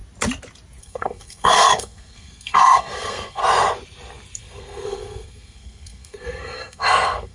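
A woman gasping for breath after chugging a bottle of cold soda: two loud gasps about one and a half and two and a half seconds in, then several softer, slower breaths.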